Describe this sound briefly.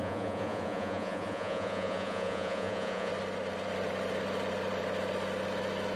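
Minneapolis-Moline G-1350 tractor's engine idling steadily.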